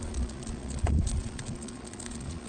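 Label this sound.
wood fire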